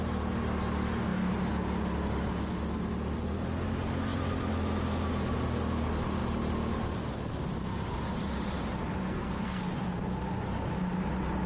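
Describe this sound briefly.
Go-kart engine running hard, heard from the driver's seat, its pitch rising and falling repeatedly as the kart is driven round the track.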